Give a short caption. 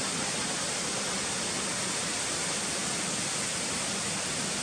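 Muddy storm runoff pouring over a sandstone cliff edge as a flash-flood waterfall.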